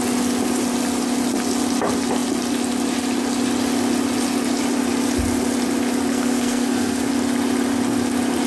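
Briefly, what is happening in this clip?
Onion and spice masala sizzling in hot oil in a pan while a spatula stirs it, with a few sharp clicks along the way.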